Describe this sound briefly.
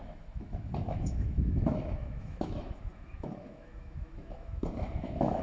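Padel ball being struck back and forth with solid padel rackets during a rally.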